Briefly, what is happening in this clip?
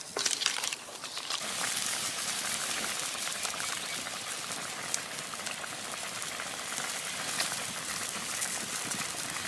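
Crab masala being stirred in a wok: a metal spatula scrapes and clicks against the pan over a sizzle.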